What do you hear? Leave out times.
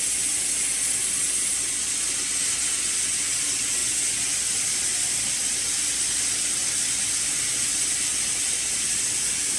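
Sawmill band saw cutting lengthwise through a sugi (Japanese cedar) log: a loud, steady, high hissing whine of the blade in the wood, with the carriage machinery running under it.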